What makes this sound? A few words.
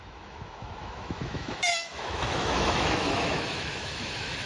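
train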